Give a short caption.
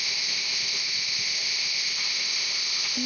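Steady, high-pitched drone of an insect chorus from the surrounding forest.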